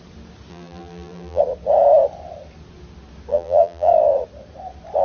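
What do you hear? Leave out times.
Spotted dove cooing.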